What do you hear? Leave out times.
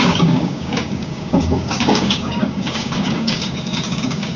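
Cabin noise on the upper deck of a moving ADL Enviro 400 MMC double-decker bus: a steady low drone from the engine and road, with knocks and rattles from the body and fittings.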